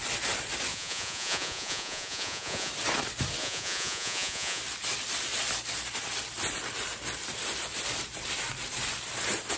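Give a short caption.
Thin plastic food bag crinkling and rustling as hands squeeze and knead mashed hanpen with corn and edamame inside it, with two short pauses.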